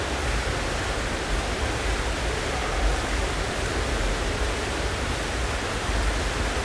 general ambient noise in the arena with two large pools.